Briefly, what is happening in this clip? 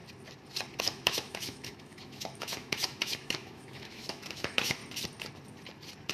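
A deck of tarot cards being shuffled and handled for a single draw: a long run of quick, irregular card clicks and flicks.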